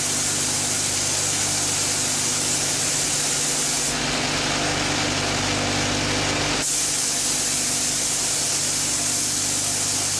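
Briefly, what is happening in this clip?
Steady hiss of air over a machine hum in a car paint booth during spray painting.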